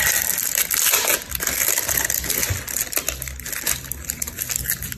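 Paper sheets and plastic wrapping crinkling and rustling as they are handled, in short irregular rustles with a louder crinkle about a second in.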